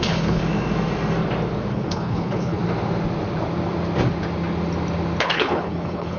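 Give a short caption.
Steady hum of an idling engine.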